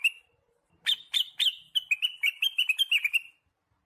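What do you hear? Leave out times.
Orange-spotted bulbul singing.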